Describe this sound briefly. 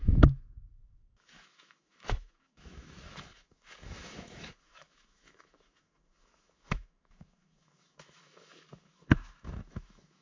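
Irregular rustling and crunching broken by scattered sharp knocks and cracks, with short pauses between.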